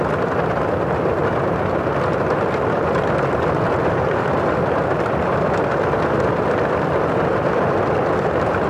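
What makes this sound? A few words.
rain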